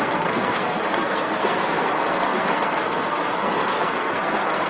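Steady road noise inside the cabin of a moving car.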